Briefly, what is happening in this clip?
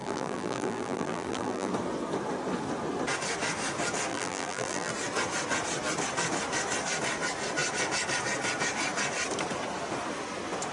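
Steady rush of river water.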